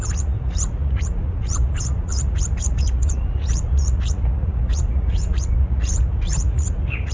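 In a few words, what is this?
songbird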